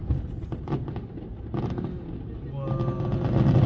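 Fireworks going off overhead: a few sharp bangs over a low rumble. About three seconds in, a steady, sustained tone rises over them.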